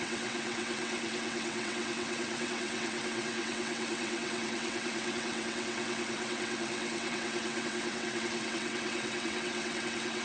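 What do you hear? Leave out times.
KitchenAid Artisan stand mixer motor running steadily on high speed, its whisk whipping egg whites into Italian meringue while hot sugar syrup is poured in. A constant motor hum with a steady whine.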